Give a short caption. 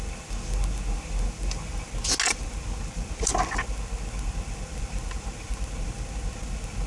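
Steady low background rumble, with a few sharp clicks.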